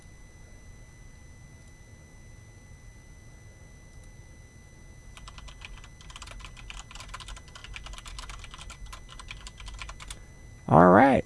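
Computer keyboard typing: a quick, irregular run of keystrokes lasting about five seconds, starting about halfway through.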